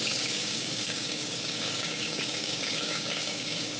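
Sliced onions sizzling in hot oil with whole spices in a pressure cooker, freshly added at the start of frying, steady with scattered small crackles.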